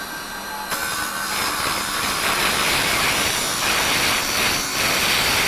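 A makeshift chisel cutting into a soft timber blank spinning on a 350-watt mini wood lathe: a steady scraping cut that starts about half a second in and cuts off sharply at the end.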